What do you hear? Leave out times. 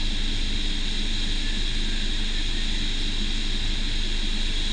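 Steady mechanical drone of car-wash machinery, a constant low hum with a hiss above it that does not change.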